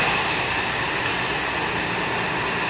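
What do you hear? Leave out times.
Onboard running noise of a JR West 207 series 1000-subseries electric train with a Toshiba GTO-thyristor VVVF inverter: steady wheel-on-rail rumble with the inverter and traction motors' whine.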